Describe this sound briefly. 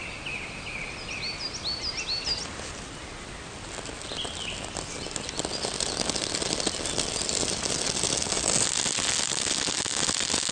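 Wood campfire burning.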